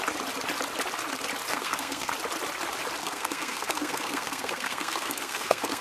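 Water rushing steadily down a high banker's sluice box, pumped in through the hose and spray bar and washing material over the riffles.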